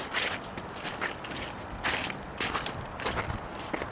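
Footsteps crunching on snow, a short crisp crunch roughly every half second to a second.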